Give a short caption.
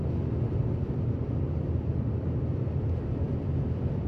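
Steady low rumble of a car cruising at motorway speed, heard from inside the cabin: tyre and road noise with engine and wind.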